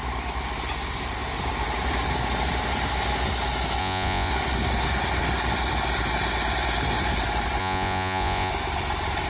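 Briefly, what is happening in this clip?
Large four-wheel-drive diesel farm tractors running steadily as a low, continuous rumble under load, pushing a heavy fishing boat across beach sand. It is more than two tractors can move.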